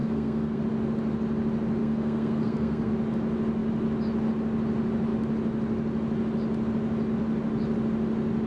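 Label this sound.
train engine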